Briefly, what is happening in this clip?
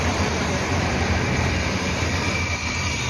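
Heavy road traffic driving past close by: trucks and a bus with their engines running and tyres on the road, a steady rumble that swells as vehicles pass.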